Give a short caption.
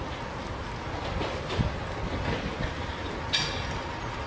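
Steady background hiss with a few light clicks.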